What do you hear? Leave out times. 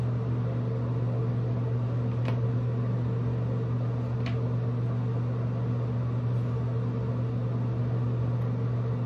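Steady low hum of a fan motor, with a few faint clicks.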